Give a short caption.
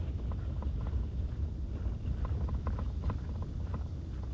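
Wind rumbling steadily on the microphone while riding along a road, with scattered light clicks and rattles.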